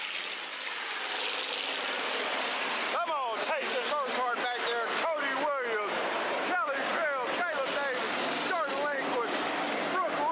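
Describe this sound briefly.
IMCA Hobby Stock race cars running laps on a dirt oval, their engines revving up and falling off in repeated swells as they go through the turns and pass. The sound is loud throughout.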